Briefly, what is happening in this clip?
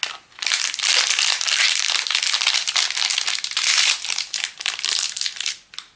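Blind-bag packaging being handled and opened, crinkling and crumpling: a few crackles first.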